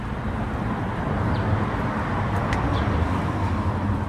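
Steady outdoor background hum of distant traffic, with a few faint, short high chirps scattered through it.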